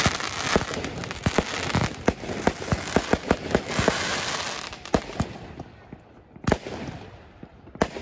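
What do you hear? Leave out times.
Fireworks going off.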